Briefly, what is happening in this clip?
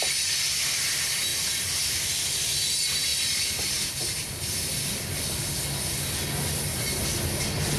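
Loaded coal hopper cars rolling past on the rails: a steady rumble and hiss of steel wheels, with scattered clacks.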